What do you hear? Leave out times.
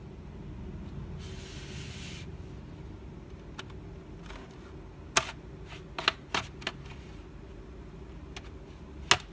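Plastic bottom cover of an Acer Aspire 3 laptop being pried off.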